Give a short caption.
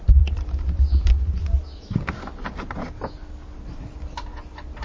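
Plastic rear parcel tray of a hatchback being handled and tapped at its newly fitted mounting clips, giving scattered light clicks and knocks.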